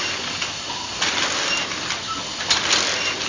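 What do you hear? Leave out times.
1971 Bobst SP 1260 E autoplaten die-cutting press running.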